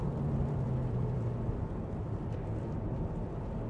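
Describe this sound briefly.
Car driving on a wet road.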